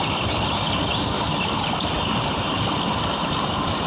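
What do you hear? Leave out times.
Steady outdoor ambient noise, an even hiss-like background with no single event standing out, with a few faint, short, high bird chirps over it.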